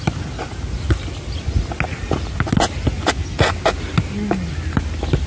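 A football being juggled and kicked on an asphalt court: a run of irregular sharp thuds as the ball strikes feet and bounces on the hard ground, the loudest about two seconds in, just before three seconds and at five seconds.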